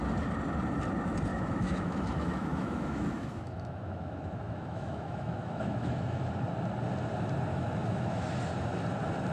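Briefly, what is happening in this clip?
Oslo SL95 articulated tram passing close as it rounds a curve, its wheels giving a high, steady squeal over the running noise.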